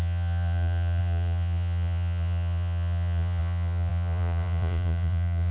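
BMW R100RS's air-cooled flat-twin boxer engine running steadily while riding, a deep even drone with wind rush over the microphone.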